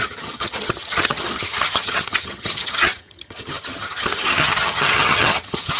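Manila paper mailing envelope crinkling and tearing as it is cut open with a serrated knife and pulled apart by hand, with a brief lull near the middle.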